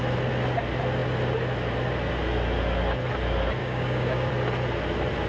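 Tractor engine running steadily under a backhoe working its hydraulic arm to lift a truck engine. The low engine note swells briefly a few times, about three seconds in and again near the end.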